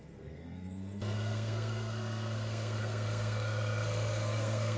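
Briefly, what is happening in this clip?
Eight-wheeled Stryker armoured vehicle's diesel engine running as it drives.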